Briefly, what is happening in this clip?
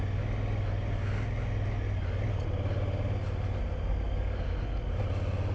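Twin-cylinder adventure motorcycle engine running steadily under way on a gravel dirt track, a low even drone mixed with wind and tyre-on-gravel noise.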